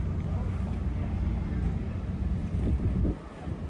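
Wind buffeting the microphone, a rough low rumble that drops away suddenly a little after three seconds in.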